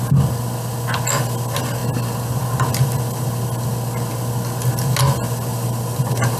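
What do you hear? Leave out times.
Small plastic Rubik's cube kit pieces clicking as they are handled and fitted together by hand.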